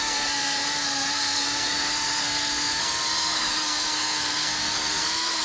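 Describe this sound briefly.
FPV quadcopter's electric motors and propellers whining loudly, heard from the drone's onboard camera.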